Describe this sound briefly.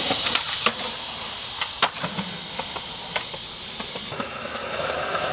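Skateboard wheels rolling on concrete, broken again and again by sharp clacks of the board popping and landing on the pavement.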